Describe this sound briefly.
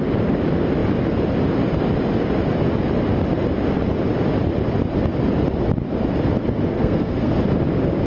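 Wind rushing over an action camera's microphone at riding speed downhill.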